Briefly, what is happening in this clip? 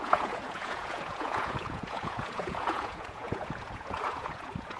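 Small waves lapping and splashing against the hull of a small boat, with a few light knocks.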